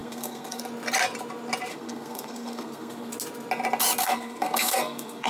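A few light knocks and small metallic clicks from hands handling things on a bench, the loudest about four and a half seconds in, over a faint steady hum.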